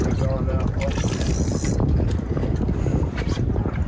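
Wind buffeting the microphone and water sloshing against the hull of a small fishing boat, a steady rough noise with many small irregular clicks and slaps.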